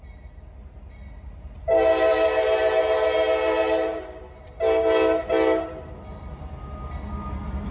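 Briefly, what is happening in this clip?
Approaching CSX freight train: a steady low diesel locomotive rumble that slowly builds, broken by multi-tone air horn blasts.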